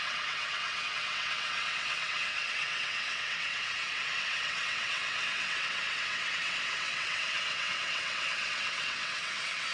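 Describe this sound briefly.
Piko model of a DR class 118 diesel locomotive running along the track with its operating sound, a steady mechanical run.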